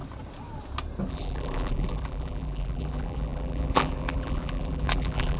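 Inside a car: a steady low engine rumble with a few sharp clicks as the gear lever and ignition key are handled, the loudest click about three and a half seconds in.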